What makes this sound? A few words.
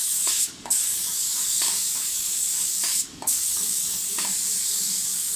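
spray gun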